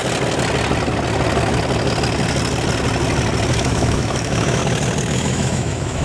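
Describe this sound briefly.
English Electric Class 37 diesel locomotive's turbocharged V12 engine working hard under power.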